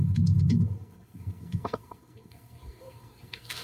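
Typing on a laptop keyboard: a quick run of keystrokes that stops about a second in, followed by a few isolated clicks.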